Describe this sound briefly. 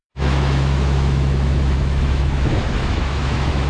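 Wind buffeting the microphone and water rushing in the wake of a trawler under way, over the steady low drone of its Cummins 6BT diesel engine.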